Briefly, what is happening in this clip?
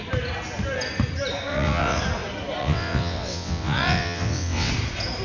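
Basketball bouncing and dribbling on a hardwood gym floor during play, the thuds echoing in a large hall, over indistinct voices of players and spectators.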